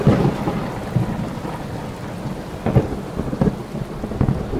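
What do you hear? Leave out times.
Thunderstorm.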